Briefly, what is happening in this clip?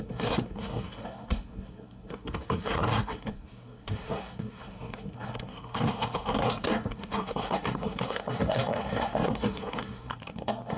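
A cardboard shipping case is opened by hand. Its packing tape is slit along the seam, and the cardboard scrapes and rustles in irregular bursts with a few sharp clicks as the flaps are worked and the outer box is pulled up off the boxes inside.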